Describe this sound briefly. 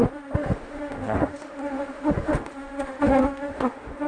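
Honeybees buzzing in flight, a steady hum that swells and fades as bees pass close, with frequent sharp taps and knocks.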